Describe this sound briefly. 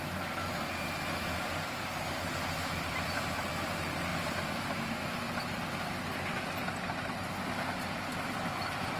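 Heavy earthmoving machine's diesel engine running steadily.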